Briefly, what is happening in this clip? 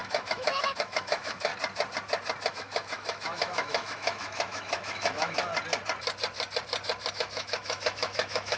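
Electric-motor-driven chaff cutter chopping green fodder.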